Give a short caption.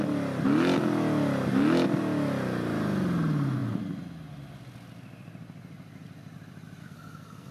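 Wiesmann GT MF4-S's V8, a BMW S65 unit, being revved repeatedly while stationary: six or seven quick blips of the throttle, each rising and falling sharply, heard at the exhaust. It settles back to a steady idle.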